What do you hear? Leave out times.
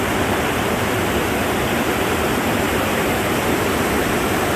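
Mountain stream rushing over rocks and small cascades: a steady, even rush of water.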